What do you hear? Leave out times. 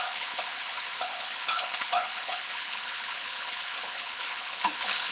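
Fried rice with egg, ham and vegetables sizzling in a hot pan as a spatula stirs and tosses it: a steady frying hiss broken by frequent short scrapes and taps of the spatula against the pan.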